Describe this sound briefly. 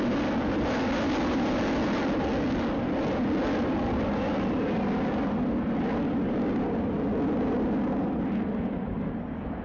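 Avro Vulcan's four Rolls-Royce Olympus turbojets at display power: loud, steady jet noise.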